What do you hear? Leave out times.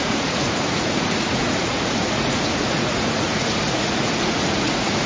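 Heavy rain falling steadily: a dense, even hiss with scattered drops ticking close by.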